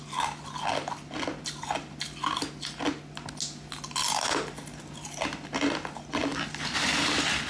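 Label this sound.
ice chewing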